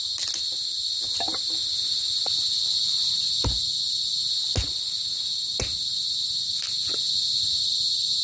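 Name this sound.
hatchet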